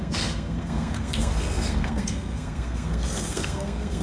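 Stir-fried jjamppong noodles being slurped in short bursts, with a few light clicks from chopsticks and bowl, over a steady low background hum.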